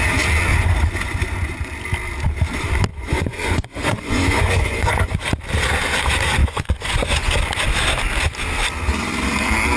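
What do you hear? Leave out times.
Dirt bike engine running under riding load, heard through a GoPro on the bike's handlebars; its sound keeps rising and falling and drops out sharply several times.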